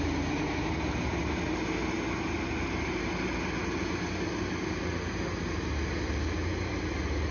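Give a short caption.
Heavy diesel engine of earthmoving or logging machinery running steadily at a constant speed.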